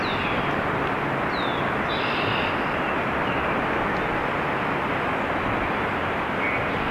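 Wild birds calling over a steady rushing background noise: short high chirps that slide downward, three times, and a brief call with a richer, layered tone about one and a half seconds in.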